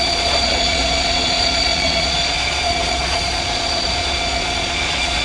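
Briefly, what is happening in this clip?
Sportfishing boat's engines running under way: a steady high whine over the rush of wake and wind.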